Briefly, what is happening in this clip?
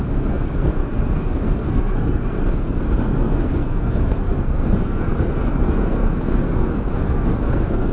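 Steady wind rush and road noise from a Kawasaki Versys 650 ridden at highway speed, with the parallel-twin engine under the wind.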